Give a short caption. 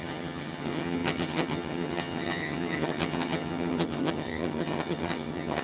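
A train running past close by, its wheels clacking over the track joints.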